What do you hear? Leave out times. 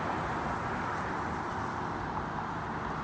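Road traffic: a steady hiss of passing cars that swells and fades several times.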